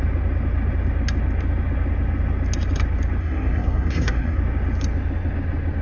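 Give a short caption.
Toyota Fortuner engine idling, a steady low rumble heard inside the cabin, with a few faint clicks over it.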